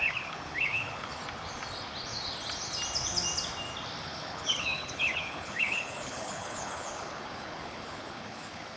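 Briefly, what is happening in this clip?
Songbirds singing in short, repeated chirping phrases, several overlapping, over a steady outdoor background hiss.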